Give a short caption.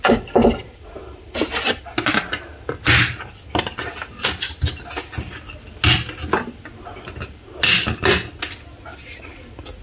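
Dry, stiff lasagna sheets being laid into a metal baking tray: irregular sharp clicks and taps as the sheets knock against the tray edge and each other, a few much louder than the rest.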